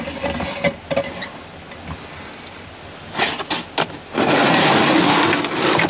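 Handling noises: scattered small clicks and knocks, then a dense rustling, scraping noise lasting about a second and a half near the end.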